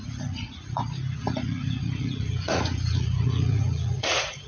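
Firewood being split by hand: two sharp strikes of a chopping blade into wood about a second and a half apart, the second the louder, with a couple of lighter knocks before them. A low steady hum runs underneath and stops at the second strike.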